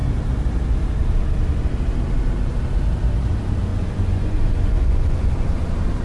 As per the other "bigwave to shallow" sounds, but stretched a bit using Paulstretch in Audacity.